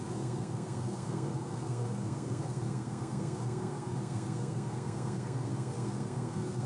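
Steady machine hum with a constant hiss of compressed air from a spray gun applying coating in a paint booth.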